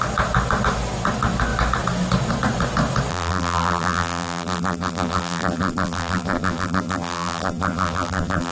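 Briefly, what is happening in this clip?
Coloured pencil scratching on paper in short, quick strokes as small circles and dots are drawn, giving faint runs of rapid ticks.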